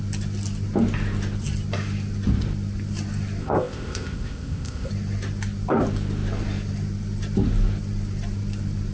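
About six light knocks at irregular intervals, the loudest about two-thirds of the way through, as gathered Easter eggs are set down and sorted on a table. A steady low hum runs underneath.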